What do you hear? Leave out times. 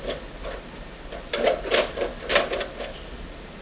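Metal key sliding into and turning in a rim door lock: a run of sharp metallic clicks and rattles, in two bursts, over a steady background hiss and low hum.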